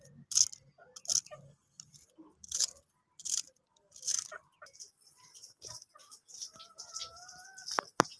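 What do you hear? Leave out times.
Kitchen knife slicing through a bunch of fresh coriander held in the hand, each cut a short crisp crunch, in an irregular run of strokes.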